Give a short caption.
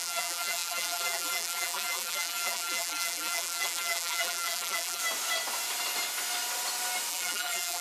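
Maktec MT362 plunge router running at full speed, its bit cutting into a wooden plank: a steady high motor whine over a hiss of cutting.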